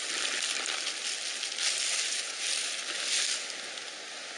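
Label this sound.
leaf rustling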